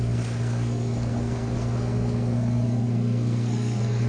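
FiatAgri 115-90 tractor engine running at a steady speed, driving the Farmi CH27 wood chipper through the PTO. A loud, even hum, with a slight change in pitch about three and a half seconds in.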